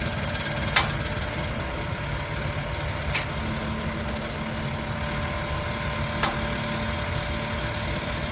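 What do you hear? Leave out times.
Wood fire burning in a small stainless steel camping stove: a steady low rumble with a few sharp crackles.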